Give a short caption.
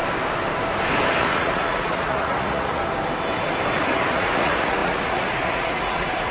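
Ocean surf: a steady rush of breaking waves.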